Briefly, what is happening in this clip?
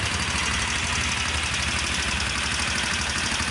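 Air-cooled single-cylinder four-stroke motorcycle engine idling steadily, running with HHO gas from a home-made electrolysis cell fitted.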